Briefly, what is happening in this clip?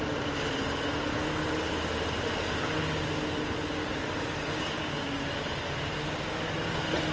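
Heavy machinery running steadily: the engine of an idling coal-hauling tractor-trailer and an electric loading shovel at work. The low hum slowly wavers up and down in pitch.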